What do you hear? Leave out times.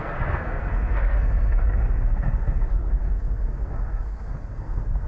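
Thunderstorm: rain with heavy rolling thunder.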